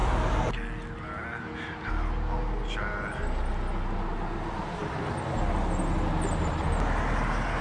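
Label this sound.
traffic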